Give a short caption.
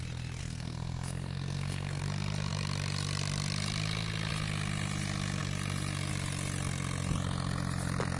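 Swaraj 923 tractor engine running steadily under load while pulling a tillage implement through field soil.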